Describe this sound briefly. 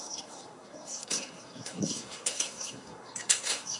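Small birds chirping throughout, over light clinks, rattles and knocks from gear being carried and handled.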